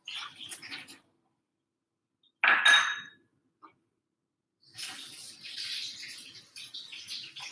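Water from a kitchen tap running into a sink in uneven spells, with a loud clink that rings briefly about three seconds in.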